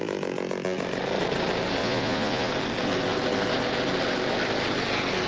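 Engine and rotor noise of a helicopter flying in overhead, beating steadily at first and then about a second in becoming a louder, dense rushing.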